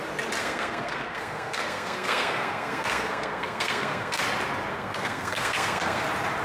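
Hockey play: a string of irregular sharp knocks and short scrapes, about a dozen, over a steady background hiss.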